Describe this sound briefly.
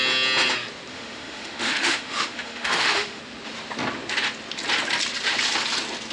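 Milk poured from a plastic jug into a calf's feeding pan, with scattered knocks and rattles of plastic buckets and crates.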